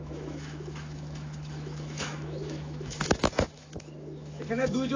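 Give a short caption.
Domestic pigeons cooing in a wire cage.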